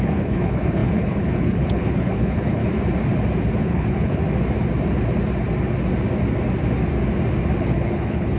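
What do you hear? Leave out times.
Steady road noise of a car driving at motorway speed: tyres rolling on asphalt with engine and wind noise.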